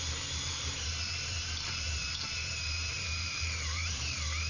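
Cordless drill spinning an adjustable stone cylinder hone in the oiled cylinder bore of a Yamaha JN6 golf cart engine: a steady motor whine that wavers in pitch as the drill speed shifts, over the wet gritty scraping of the stones on the cylinder wall. The hone is cleaning deposits out of the bore and cutting a crosshatch for new piston rings.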